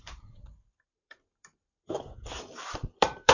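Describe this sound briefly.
A hammer driving a short screwdriver against a pool pump motor to knock its press-fit rear cooling fan off the shaft.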